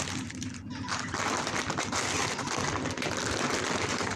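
Clear plastic packaging and a courier polybag crinkling irregularly as they are handled and pulled apart.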